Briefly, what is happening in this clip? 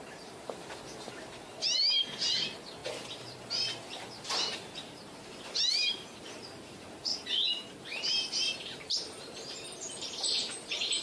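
Caged double dilute red siskin singing: a series of short chirps and warbled phrases.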